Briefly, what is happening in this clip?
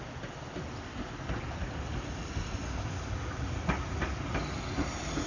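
Steam locomotive approaching slowly and growing steadily louder, its wheels clicking over the rail joints.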